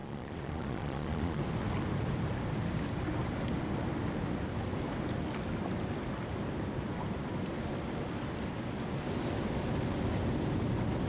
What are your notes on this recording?
On the coast, Waves and tides, Zoom H2n MS +XY